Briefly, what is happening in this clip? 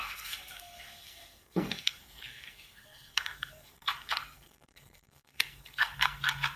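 Clicks, taps and rattles of hard plastic cordless power tools being picked up and handled.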